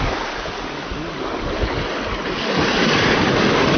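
Small waves washing in over a pebbly beach in the shallows, the wash swelling louder from about two and a half seconds in, with some wind on the microphone.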